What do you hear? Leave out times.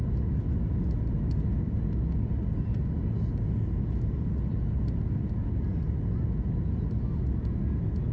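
Steady, loud rumble of a Boeing 737 MAX 8 airliner on approach, heard inside the passenger cabin: engine and airflow noise with a faint steady tone above it.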